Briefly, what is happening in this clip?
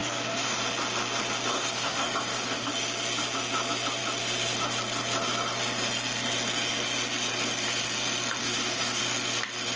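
Drill press running steadily with a constant motor hum while a 3/8-inch brad-point bit bores through holes in a wooden board. The sound breaks off very briefly a few times.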